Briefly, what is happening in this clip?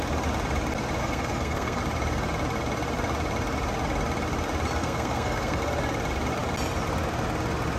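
A heavy gear-cutting machine running with a steady low drone.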